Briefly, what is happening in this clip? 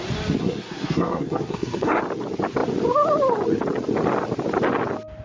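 Chainsaw revving up and down in pitch as a tree surgeon cuts back a tall tree, over a rough noisy hiss.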